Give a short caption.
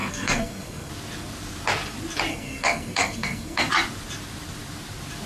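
Kitchen knife cutting a cake in a glass baking dish, its blade clicking against the glass each time it is pressed through. The clicks come in three short runs of sharp ticks with pauses between.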